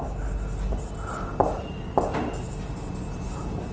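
Marker pen writing on a whiteboard: quiet scratchy strokes, with a couple of sharper ticks as the pen touches down, about one and a half and two seconds in.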